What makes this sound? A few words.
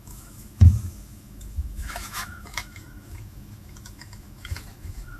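paper handling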